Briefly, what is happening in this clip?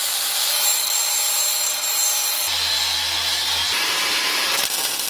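Cordless angle grinder grinding on steel exhaust tubing, a loud steady harsh hiss.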